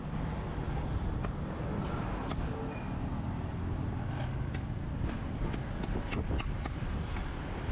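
Sharp, scattered knocks of a large knife striking a wooden stump chopping block as tilapia are cut, over a steady low rumble.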